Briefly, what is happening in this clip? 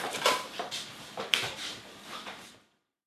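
Knocks, scrapes and rustling as a cardboard product box and a plastic LED light fixture are handled on a tabletop.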